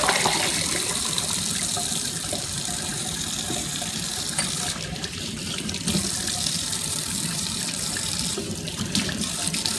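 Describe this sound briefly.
Kitchen faucet running into a stainless steel sink as a glass beer bottle is rinsed and scrubbed under the stream. The flow sound changes and drops back several times as the bottle and hands break the stream, with a few light knocks and clatters.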